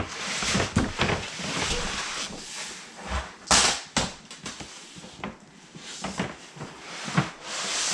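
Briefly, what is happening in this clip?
Cardboard fireworks case and the cakes inside being handled: irregular rustling and scraping with sharp knocks.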